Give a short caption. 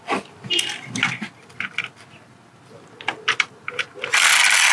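Milwaukee cordless ratchet running in three short bursts, driving T25 Torx screws home, with small clicks and handling of tools and parts between the runs.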